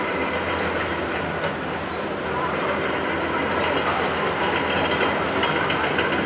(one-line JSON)
{"title": "L'Aquila, San Bernardino-sagrato - 2017-05-29 05-S.Bernardino", "date": "2017-05-29 13:35:00", "latitude": "42.35", "longitude": "13.40", "altitude": "725", "timezone": "Europe/Rome"}